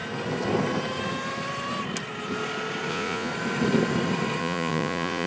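Electric bicycle's small chain-reduction motor whining under power, its pitch slowly rising, over wind and tyre noise. A short tick sounds about two seconds in.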